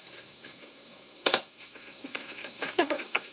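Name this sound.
nail gun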